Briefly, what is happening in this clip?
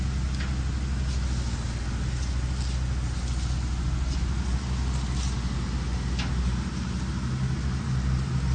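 Machinery running with a steady low rumble.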